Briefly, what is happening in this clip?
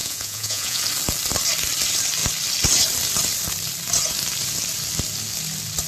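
Sliced onions sizzling in hot oil in a kadhai, being fried until brown, while a metal spatula stirs them with repeated knocks and scrapes against the pan.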